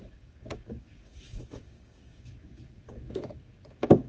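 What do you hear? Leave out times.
Scattered soft clicks and knocks of a quilt being shifted and lined up under a sewing machine's presser foot and needle.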